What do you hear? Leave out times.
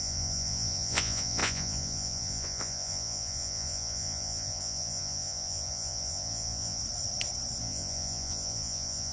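Crickets chirping in a steady, high, continuous trill, with a few brief sharp clicks.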